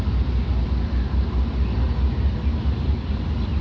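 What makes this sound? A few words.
diesel locomotive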